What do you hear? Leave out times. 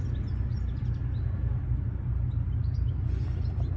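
Outdoor ambience.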